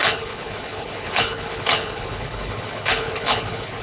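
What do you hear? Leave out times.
Fuel quantity solenoid of a Bosch VP30 diesel injection pump clicking as it is switched straight on and off from a 12 V battery with no load.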